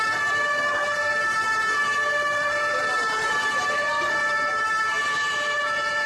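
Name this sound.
siren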